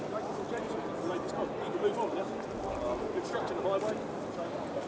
G20 meltdown protest police barricade